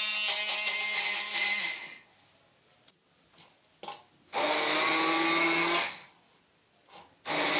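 Electric hand (stick) blender running in three bursts in a tall beaker, puréeing coriander, tomato, onion, soaked kataray and chillies into a green chutney: it stops about one and a half seconds in, runs again for about a second and a half in the middle, and starts again near the end. Faint knocks in the pauses between bursts.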